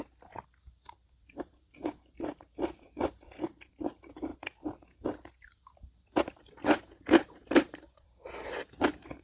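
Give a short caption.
A person chewing food close to the microphone.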